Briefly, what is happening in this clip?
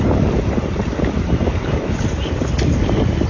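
Wind buffeting the microphone: a steady low rumbling rush across an open field.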